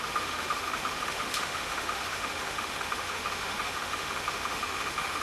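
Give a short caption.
Ford 3910 farm tractor's engine running steadily while its front loader pushes against a tree, with a steady high whine over the engine note.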